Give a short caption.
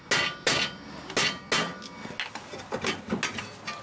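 Hammer striking a minivan's rusted rear brake rotor to break the rust holding it to the hub so it slides off the studs.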